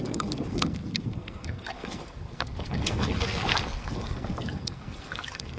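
Shallow seawater splashing and dripping as hands lift and handle a gill net, with many small, sharp splashes throughout.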